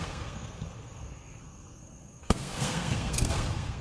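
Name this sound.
fireworks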